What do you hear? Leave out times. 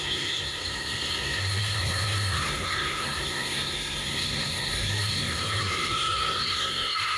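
Tormach PCNC 770 CNC mill's spindle driving a 3/8-inch end mill through a deep circular pocket in metal plate: a steady machining sound with high squealing tones, the tool squealing but still cutting.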